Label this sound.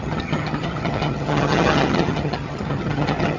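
train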